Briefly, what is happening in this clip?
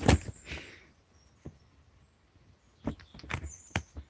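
A kitten playing on a round plastic ball-track scratcher toy, batting at a string wand toy: irregular knocks, clicks and scrapes. They come in bunches.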